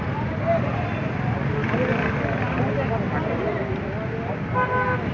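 Crowd of many people talking and calling out at once, a continuous chatter with no single clear voice. About four and a half seconds in, a vehicle horn gives one short steady honk.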